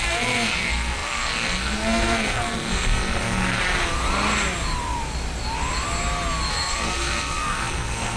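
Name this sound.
RC aircraft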